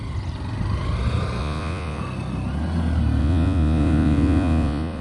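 Honda CB Shine's 125 cc single-cylinder engine pulling under load as the motorcycle climbs a steep sandy mound, ridden up without hard revving. The engine note grows louder and its pitch swells about three to four seconds in, then eases off near the end.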